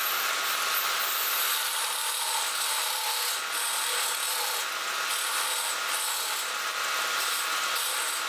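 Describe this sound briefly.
Wood lathe spinning a turned spindle while sandpaper is held against the turning wood, a steady rubbing hiss.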